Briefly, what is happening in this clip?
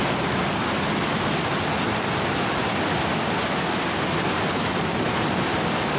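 Steady rain falling, an even hiss of many drops.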